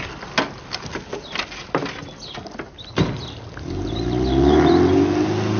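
Car door clicks and knocks as a door is opened and shut. About three and a half seconds in, a small hatchback's engine is heard running steadily as the car pulls away.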